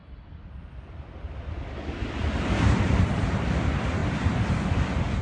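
Shinkansen bullet train passing straight through a station at close to 300 km/h: a rush of air and wheel noise that swells over about three seconds, stays loud, then falls away near the end as the last car goes by.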